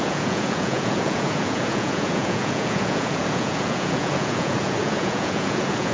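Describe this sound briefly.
Small waterfall and mountain stream running over rocks: a steady, even rushing of water.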